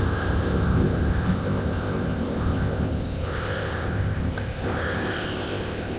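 Motorcycle engines running hard and revving inside a steel-mesh globe of death, a loud continuous engine drone.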